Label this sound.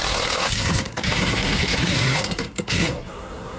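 impact wrench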